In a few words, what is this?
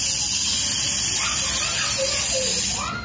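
toy motor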